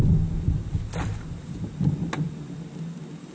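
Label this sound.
kayak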